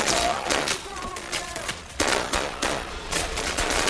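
Rifle gunfire in a film shootout: sharp shots fired in quick, irregular succession, a few each second.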